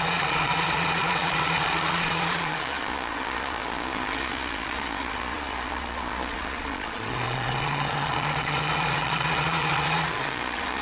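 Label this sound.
car exhaust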